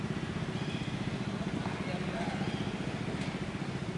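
A small engine running steadily at low revs, with a fast, even pulse.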